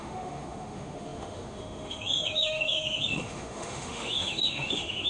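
Bird-like chirping: two bursts of quick high chirps, each just over a second long, about a second apart, over a steady low background hum.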